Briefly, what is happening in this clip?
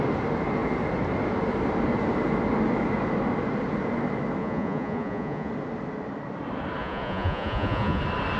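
Airbus A380 jet engines passing close on approach and landing: a steady jet roar with a high whine that bends slowly in pitch.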